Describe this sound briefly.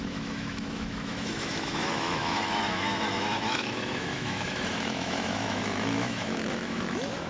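Dirt bike engines revving hard as the bikes work through deep mud, the engine note rising and falling.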